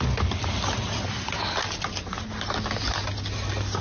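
Scattered light clicks and taps of small goods and packaging being handled at a shop shelf, over a steady low hum.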